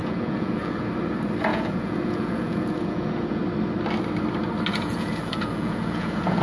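JCB backhoe loader's diesel engine running steadily as the backhoe digs and swings, with a few sharp knocks from the working arm and bucket and a brief louder surge near the end.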